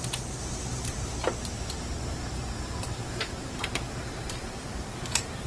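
Ratcheting box wrench being worked on a pulley bolt in the engine bay, giving about a dozen light, irregular metallic clicks, one sharper click near the end.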